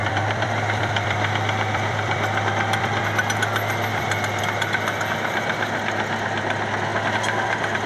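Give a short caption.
Bulldozer's diesel engine running steadily and fairly loud.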